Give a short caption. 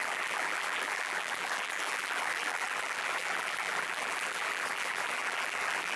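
Audience applauding: a long, steady round of clapping from a large crowd that breaks out suddenly at full strength.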